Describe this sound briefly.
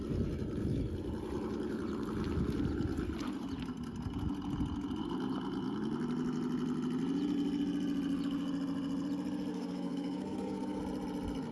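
Small motor whirring, its pitch rising and falling.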